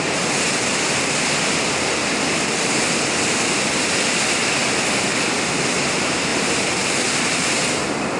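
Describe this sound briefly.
Steady rushing noise of a burning office-cubicle test fire fed by a heptane spray burner.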